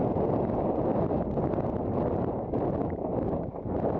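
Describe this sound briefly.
Wind buffeting a helmet-mounted camera's microphone while a horse canters and gallops, with the horse's hoofbeats underneath. The rush is steady and heavy.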